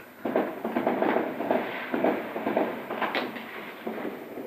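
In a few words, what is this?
fireworks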